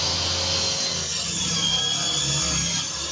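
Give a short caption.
Table saw running and cutting plywood.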